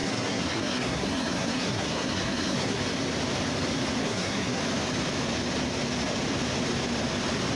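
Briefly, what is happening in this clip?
Light aircraft's engine and propeller heard from inside the cockpit, a steady drone mixed with rushing air noise, at low landing power through the final approach and the roll along the runway.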